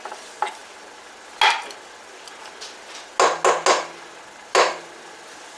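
Sharp knocks of a spatula and a metal measuring cup against a stainless steel stand-mixer bowl as sour cream is scraped in. There is one knock about a second in, a quick run of three around four seconds, and one more a second later; the metal bowl rings briefly after the later ones.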